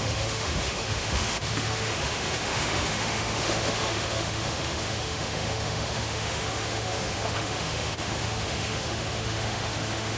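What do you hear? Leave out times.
Boat engine running with a steady low drone over wash noise.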